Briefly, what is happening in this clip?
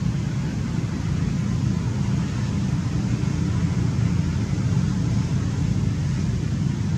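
Steady outdoor background noise: a continuous low rumble with an even hiss over it, without distinct events.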